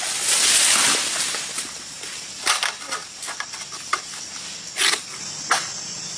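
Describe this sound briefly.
Insects drone steadily on a high note, with short, irregular scrapes and rustles from an oil palm harvesting sickle pole (egrek) working among the palm's frond bases.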